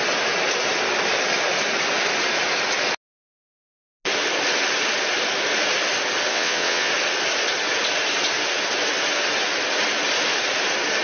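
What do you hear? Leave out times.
Corn puff snack processing machinery running, including a rotating drum tumbling puffs: a loud, steady, even mechanical noise with a hissy high end.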